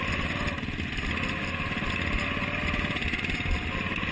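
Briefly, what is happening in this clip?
Racing lawn mower's Briggs & Stratton Vanguard engine running hard, heard from on board.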